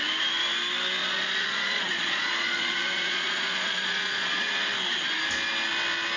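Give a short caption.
Simulated sports-car engine sound from a phone speedometer app, accelerating hard through the gears. The pitch climbs and drops at each shift, the shifts come further and further apart, and after the last one it holds a high, nearly steady pitch at top speed.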